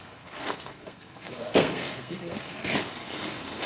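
Heavy sacks thudding as they are loaded onto a semi-trailer's flatbed: two thumps about a second apart, the first the louder, with faint voices behind.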